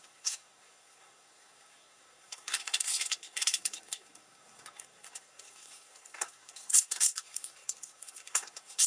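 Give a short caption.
Workshop assembly noises.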